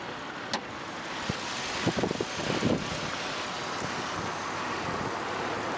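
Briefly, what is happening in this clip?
Road vehicle noise.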